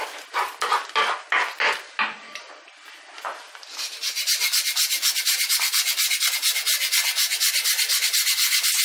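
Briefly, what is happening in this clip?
Wooden spoon stirring thick béchamel in a non-stick frying pan.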